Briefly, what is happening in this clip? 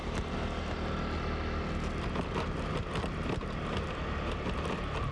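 Motorbike engine running under way, loud and close, over a steady rushing noise.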